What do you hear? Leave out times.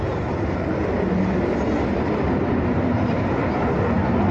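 Belgian Air Component F-16A MLU fighter jet flying a display, its single turbofan engine making a loud, steady jet noise that swells and eases slightly as the aircraft manoeuvres.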